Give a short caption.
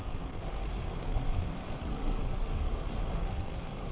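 Wind buffeting the microphone of a bicycle-mounted camera while riding, a steady low rumbling noise.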